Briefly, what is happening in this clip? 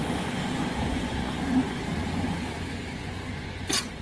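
Motor of an automatic sliding gate running as the gate slides open, a steady low hum.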